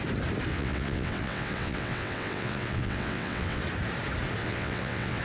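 Steady rush of water pouring over a small weir or waterfall, with a low rumble underneath.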